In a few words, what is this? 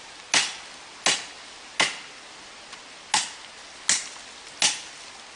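chopping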